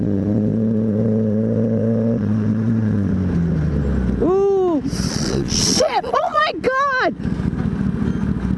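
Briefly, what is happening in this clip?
Sport motorcycle engine running steadily at freeway speed under a rush of wind noise.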